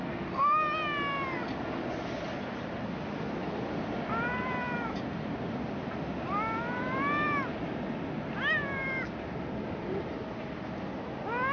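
Cat meowing repeatedly: about six drawn-out meows that rise and fall in pitch, spaced a second or more apart, over a steady background hiss.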